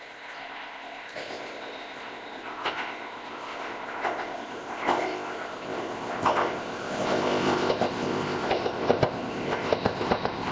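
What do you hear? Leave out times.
Kintetsu commuter electric train running through a station at speed.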